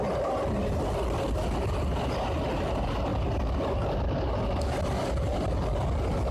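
Paris Métro MP89CA rubber-tyred train running at speed through a tunnel, heard from inside the car: a steady low rumble with a faint, even motor whine held over it.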